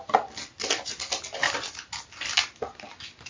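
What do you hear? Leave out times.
Cardboard box and card packaging being handled: a scatter of light taps and rustles.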